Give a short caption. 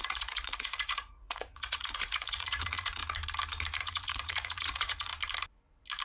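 Typing on a 60% hot-swap mechanical keyboard fitted with Kailh Box Jade clicky switches, each keystroke a sharp, loud click.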